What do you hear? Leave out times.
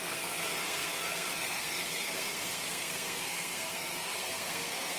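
Band sawmill blade cutting lengthwise through a wadang (Pterospermum javanicum) log, a loud, steady sawing noise over the running mill.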